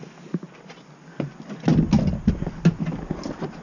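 Footsteps and handheld camera handling knocks while walking, with scattered clicks. A louder, denser run of knocks and low rumble comes about two seconds in.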